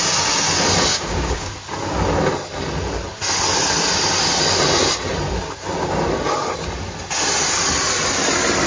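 Hot water extraction carpet-cleaning wand working the carpet: a steady vacuum rush with hiss, its tone changing back and forth about every two seconds, stroke by stroke.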